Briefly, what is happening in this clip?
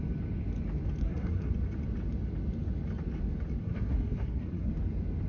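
Steady low rumble inside an airliner cabin as the jet taxis after landing, its engines running at low power and the airframe rolling over the taxiway, with a steady low hum under it.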